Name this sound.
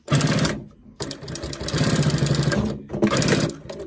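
sewing machine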